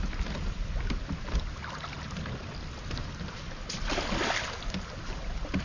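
Water moving around a bamboo river raft, with low wind rumble on the microphone and a brief rushing swish about four seconds in.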